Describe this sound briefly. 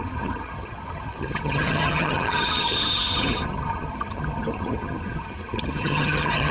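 Scuba diver breathing through a regulator underwater.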